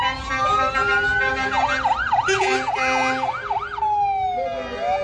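Fire engine siren sounding. It winds up in a long rising wail, switches about two seconds in to a fast up-and-down yelp of roughly three or four swoops a second, then drops back to a falling tone about four seconds in.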